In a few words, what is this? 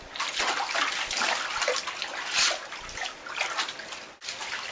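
water splashing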